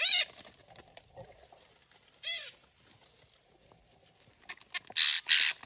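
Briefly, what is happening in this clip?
Parakeets calling.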